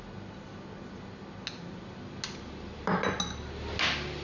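A metal spoon clinking a few times against a glass mixing bowl and small condiment dishes, the loudest clink near the end, over a low steady hum.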